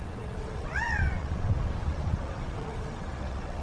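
A male Gambel's Quail gives one loud call about a second in: a short note that rises and then falls in pitch.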